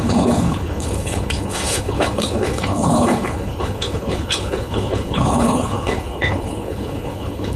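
Close-up eating sounds: soft chewing and four heavy breaths through the nose, about one every two and a half seconds, with small clicks of a metal spoon against a ceramic soup bowl.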